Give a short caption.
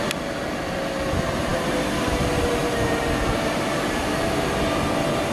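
A DB class 146.5 electric locomotive hauls a double-deck Intercity train slowly into a station. It makes a steady rumble with a thin electric whine that falls slowly in pitch as the train slows.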